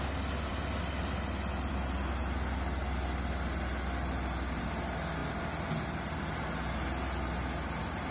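Ashok Leyland tipper lorry's diesel engine running steadily while its hydraulic hoist raises the loaded tipper body to dump soil. The low rumble eases near the end.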